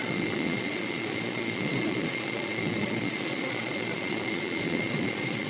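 Airliner cabin noise while the plane taxis on the ground: steady jet engine noise heard through the fuselage, with a thin steady whine over it.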